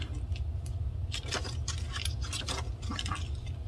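Thin plastic stencil sheet being handled, its plastic crinkling and rustling faintly in several short spells through the middle, over a steady low hum.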